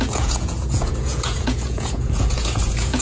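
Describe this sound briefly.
US paper banknotes being handled and counted by hand: irregular crisp flicks and rustles of the bills, with a few sharper snaps.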